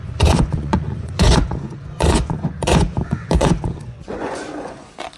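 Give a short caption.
A wide-bladed kitchen knife chopping an onion finely on a plastic cutting board.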